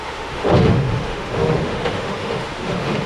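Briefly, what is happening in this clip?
Wind gusts buffeting the microphone in a series of uneven low rumbles over a steady outdoor hiss.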